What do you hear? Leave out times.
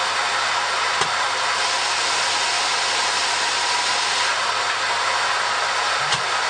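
Homemade jet engine built from a car turbocharger, running steadily with a loud rushing hiss. A few short sharp knocks stand out over it.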